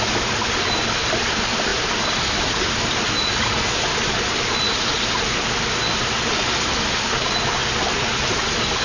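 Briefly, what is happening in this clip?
Small forest brook running over stones, a steady rush of water. Birds call over it.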